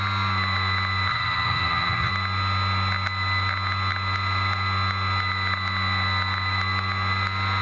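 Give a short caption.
RC airplane motor running in flight, heard from a camera mounted on the airframe: a steady drone with a high whine.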